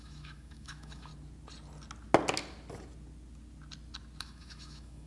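Small plastic clicks and scrapes as the DJI Mavic 2 remote controller is handled and a control stick is worked out of its storage slot, with one sharp click about two seconds in.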